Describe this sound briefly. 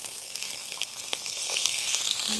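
Crickets chirring steadily in the night.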